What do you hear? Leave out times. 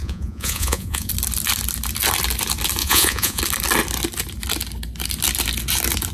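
Wrapper of a Topps Opening Day baseball card pack crinkling and tearing as it is pulled open by hand.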